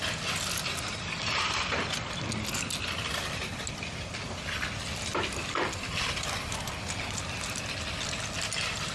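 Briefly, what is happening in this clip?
LEGO train running on plastic track, its wheels clicking and clattering irregularly over the rail joints against a steady low noise.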